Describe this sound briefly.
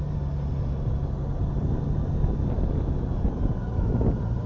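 Touring motorcycle's engine running under way.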